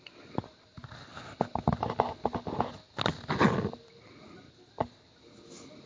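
Scattered light clicks and taps, coming irregularly. There is a louder cluster a little past the middle and a single sharp click near the end.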